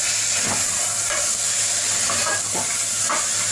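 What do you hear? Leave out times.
Soaked black chickpeas sizzling as they fry in hot oil and spices in a pressure cooker.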